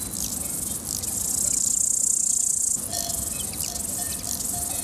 Soundscapes > Nature
Fourroniere - gomphocerus sibiricus
Various stridulations of gomphocerus sibiricus grasshoppers, in the Parc des Écrins mountains, french Alps. Bells of a flock of sheep in the background. Stridulations variées de sauterelles gomphocerus sibiricus , Parc des Écrins, dans les Alpes. Les cloches d'un troupeau de brebis proches. Sennheiser MKH30&MKH50, Decoded MS stereo. July 2025